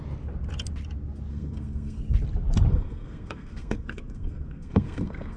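Pelican Catch 100 fishing kayak being paddled, with scattered sharp knocks and splashes of the paddle. The loudest stretch comes a little before halfway. Under it runs a steady low rumble of wind on the microphone.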